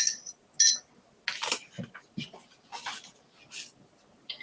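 A few faint, short scrapes and taps in the first two seconds: a paintbrush being rinsed in a water cup and wiped off.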